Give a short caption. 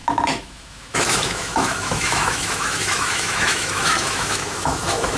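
A few sharp spoon-on-plate clinks as cornstarch slurry goes into hot caramel in a nonstick frying pan.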